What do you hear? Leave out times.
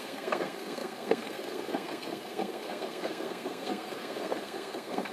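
Heavy typhoon rain hitting a moving car's roof and windshield, heard from inside the car: a steady wash of rain and wet-road noise with many sharp drop strikes.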